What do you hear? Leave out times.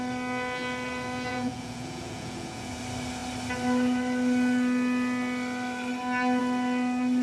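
CNC router spindle whining steadily as its bit carves a relief pattern into a wooden door panel, over a hiss of cutting.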